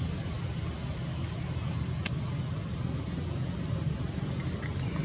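Steady low rumble with an even hiss of outdoor background noise, and a single sharp click about two seconds in.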